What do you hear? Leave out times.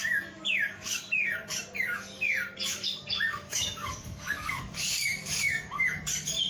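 Caged male samyong songbird singing in full voice.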